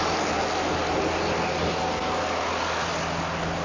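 Diesel engine of a hydraulic power pack running at a steady speed: a constant low engine drone under a broad hiss, fading slightly.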